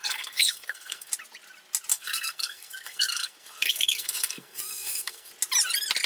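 Several people crunching Hot Cheetos, an irregular run of crisp crackling bites and chews.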